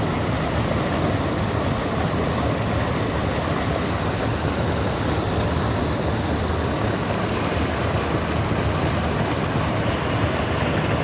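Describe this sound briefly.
Water pouring steadily over a small spillway into a creek, a constant rushing of white water.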